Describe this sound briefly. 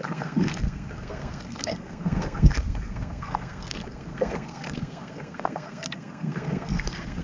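Kayak paddle strokes: the blades dip and pull through calm water, with splashes and drips running off them in quick, irregular ticks. A few low rumbles of wind on the microphone come and go.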